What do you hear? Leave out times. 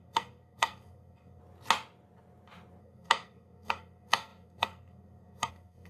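Kitchen knife cutting vegetables on a plastic cutting board.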